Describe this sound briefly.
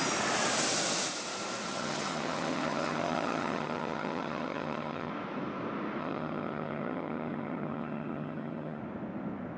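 Boeing 757-200 on landing approach, its Rolls-Royce RB211 turbofans at low power, passing low overhead.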